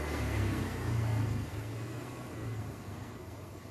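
Low engine rumble that swells over the first second and a half, then fades away.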